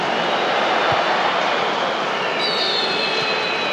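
Steady noise of a large stadium crowd at a football match, heard through the TV broadcast sound; high whistling tones rise over it in the last second and a half.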